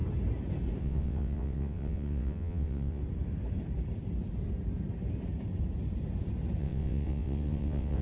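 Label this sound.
freight train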